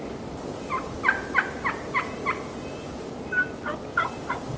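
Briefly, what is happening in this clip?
Wild turkeys calling.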